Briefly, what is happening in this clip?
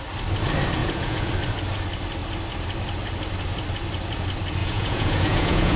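Carbureted engine of a 1976 Chevy Blazer running, its throttle worked by hand at the carburetor so that it revs up and settles back several times. The owner finds that the carburetor drips fuel when the throttle is opened, flooding the engine.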